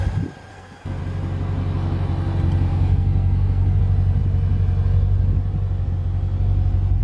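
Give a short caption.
3.9-litre Land Rover V8 idling steadily: a low, even hum.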